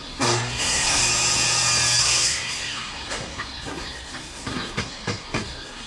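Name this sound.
power tool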